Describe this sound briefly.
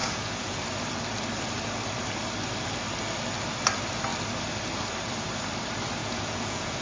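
Chicken, cabbage and potato stew simmering and sizzling in a wok: a steady hiss with a dozen or so scattered sharp clicks.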